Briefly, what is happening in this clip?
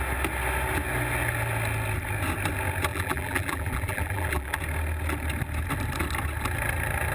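IAME X30 125cc two-stroke kart engine heard onboard.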